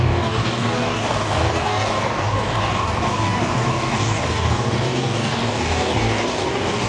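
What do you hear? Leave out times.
Classic cars and street rods driving slowly past one after another, engines running.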